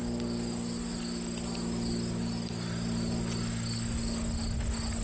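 Steady high trilling of insects in the grass, over a steady low hum. A low rumble of footsteps on the lawn builds near the end.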